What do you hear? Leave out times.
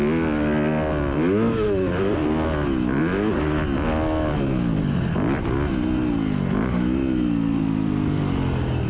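Motocross bike engine revving hard and easing off again and again under the rider's throttle.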